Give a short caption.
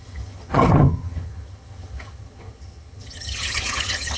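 A run of separate kitchen handling sounds.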